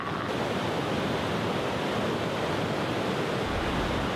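Steady rushing of a fast whitewater river running high with runoff, "totally blown out".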